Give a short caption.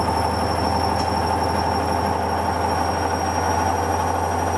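Hoover Dynamic front-loading washing machine spinning a slightly unbalanced load.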